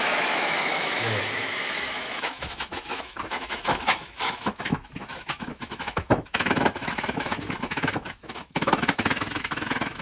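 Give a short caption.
Hand work with wet plaster on a long moulding mould: irregular scraping, clatter and knocks of a bucket and a hand spreading tool.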